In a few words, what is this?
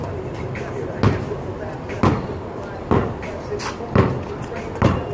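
basketball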